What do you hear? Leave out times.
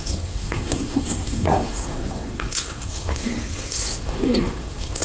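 Close-miked eating: crunching bites of crispy fried wonton and moist chewing, with irregular sharp clicks and mouth smacks.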